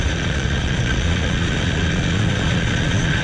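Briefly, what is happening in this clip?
Honda Astrea underbone motorcycle's small single-cylinder four-stroke engine running steadily while riding, with steady wind and road noise. The engine note eases and shifts briefly a couple of times.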